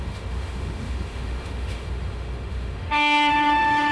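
A ship's horn sounds one long, steady blast, starting about three seconds in, over a steady low rumble.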